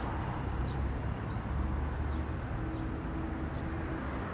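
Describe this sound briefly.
City street ambience.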